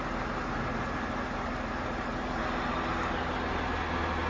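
Truck engine running steadily at low speed, a continuous hum over road and mechanical noise that grows slightly heavier in the low end near the end.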